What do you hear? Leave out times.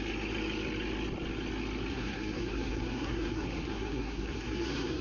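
Dodge Charger Hellcat Widebody's supercharged 6.2-litre V8 idling steadily.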